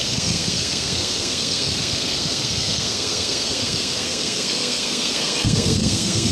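Steady high hiss of summer insects. Near the end, an uneven low rumble on the microphone comes in over it.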